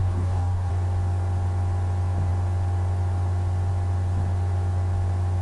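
Steady low electrical hum with a faint hiss under it: mains hum picked up by the recording's microphone.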